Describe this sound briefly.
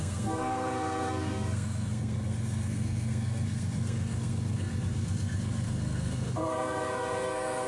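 Air horn of an approaching GE ES44AC diesel locomotive sounding a chord of several tones in three blasts: a long one, a short one.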